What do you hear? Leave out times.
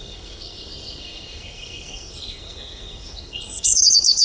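Songbird singing in several bursts of high chirps and quick warbling trills.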